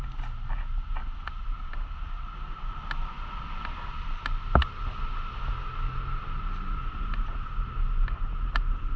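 Footsteps and scattered clicks and knocks of carried gear while walking outdoors, over a steady background of low rumble and a constant high hum. The sharpest knock is about halfway through.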